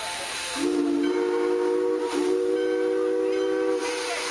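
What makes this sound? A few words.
steam whistle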